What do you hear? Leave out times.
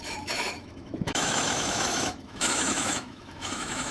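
Wood lathe turning, with a gouge cutting the spinning wood in a steady scraping, whirring cut.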